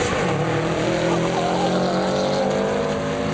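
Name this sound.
race car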